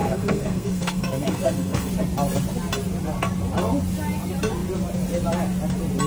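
Steak and vegetables sizzling on a hot steel teppanyaki griddle while a metal spatula scrapes and clicks across the steel in quick, uneven strokes. A steady low hum runs underneath.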